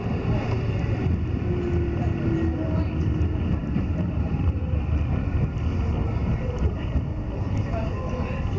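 Tokyu Oimachi Line commuter train heard from inside the carriage: a steady low rumble of wheels and running gear as it pulls alongside a station platform.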